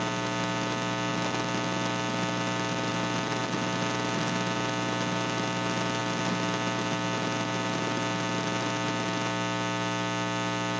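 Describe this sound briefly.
Steady electrical mains hum and buzz on the audio line.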